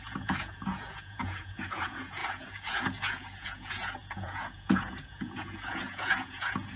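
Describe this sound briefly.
Wooden spoon stirring and scraping melting sugar around a nonstick frying pan as it turns to caramel: a quick, irregular run of scrapes and light knocks over a low steady hum.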